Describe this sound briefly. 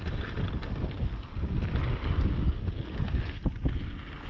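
Wind rushing over the microphone of a mountain bike's rider coming fast down a trail, with tyres rolling on dirt and several sharp knocks and rattles from the bike over rough ground.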